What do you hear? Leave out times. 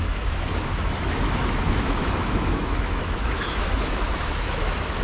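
Small sea waves washing over the rocks at the foot of a seawall: a steady hiss of surf.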